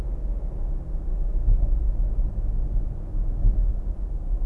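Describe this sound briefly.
Road and tyre noise of a car at about 70 km/h, heard inside the cabin through a dashcam.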